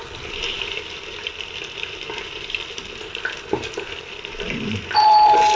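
Raw chicken pieces sizzling as they drop into hot oil in a clay handi. About five seconds in, the sizzle suddenly gets louder, and a steady ringing tone starts and holds to the end.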